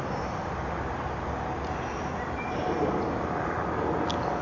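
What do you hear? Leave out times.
Steady low rumble of outdoor background noise.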